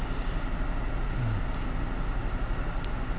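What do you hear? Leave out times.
Steady low rumble and hiss inside a stationary car, with faint scattered clicks from eating a sandwich.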